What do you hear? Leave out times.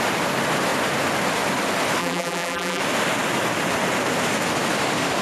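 Muddy, flood-swollen mountain river rapids rushing and splashing right beside the microphone: loud, steady white water with no let-up.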